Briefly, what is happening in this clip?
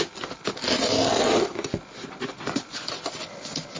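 Thin paper facing being peeled and torn off corrugated cardboard in short, irregular rips, laying bare the ribs beneath.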